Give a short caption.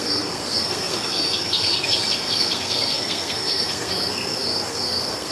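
Crickets chirping in a steady, high, pulsing chorus throughout, with songbirds singing over them.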